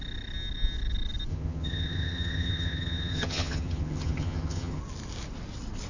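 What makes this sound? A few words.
metal detector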